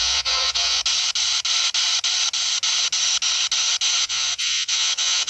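Spirit box sweeping through radio stations: a steady hiss of static cut into short pieces about five times a second as it scans.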